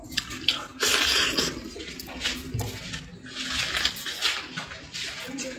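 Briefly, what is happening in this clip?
Close-up eating sounds of braised chicken being bitten and chewed: wet chewing and sucking with many small clicks and smacks.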